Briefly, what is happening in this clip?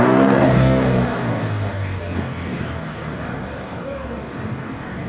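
Car engines and traffic in a narrow town street.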